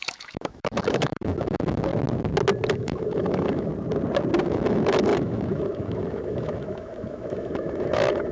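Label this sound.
underwater water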